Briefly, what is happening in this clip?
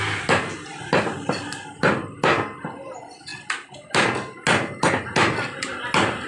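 Butcher's cleaver chopping country chicken into pieces on a wooden log block.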